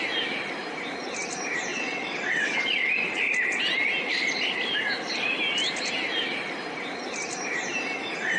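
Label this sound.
birds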